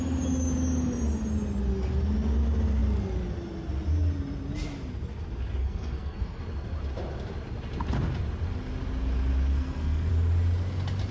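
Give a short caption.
Natural-gas automated side-loader garbage trucks running, with a heavy low engine rumble and a whine that rises and falls as they pull away and work.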